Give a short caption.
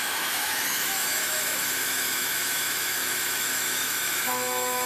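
CNC milling machine cutting an aluminium block for a PC case body.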